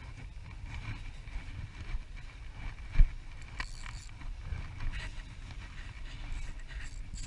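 Wind rumbling on the microphone, with the faint steady whir of a spinning reel being cranked. A single sharp thump about three seconds in, followed by a few light clicks.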